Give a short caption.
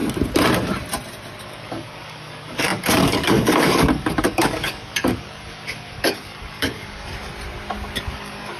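Metal clanking and scraping as a cut section of a 1972 Corvette C3's rusty steel headlamp header bar is worked loose and pulled out from the fiberglass nose. It comes in two flurries of knocks, with a few single knocks after.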